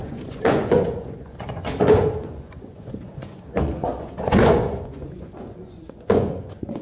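Steel rebar being laid into and snapped into the plastic rebar clips of expanded-polystyrene ICF blocks: about half a dozen irregular knocks and clacks.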